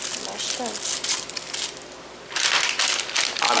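Plastic bags being handled and crinkling: light crackling of small zip bags of capacitors, a short lull, then louder, denser crinkling in the last second and a half as a large antistatic bag is picked up.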